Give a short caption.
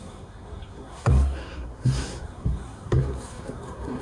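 Hands working a buckle frame: straps and buckles handled, fabric flaps rustling and being folded open, with scattered small clicks and a few short soft thumps.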